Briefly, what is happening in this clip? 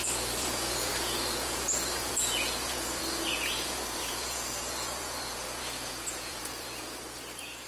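Outdoor ambience.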